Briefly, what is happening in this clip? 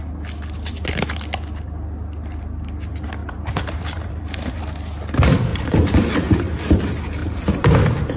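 Rustling and crinkling of paper and cardboard as shoes are handled in a cardboard box and a creased paper invoice is pulled out and unfolded.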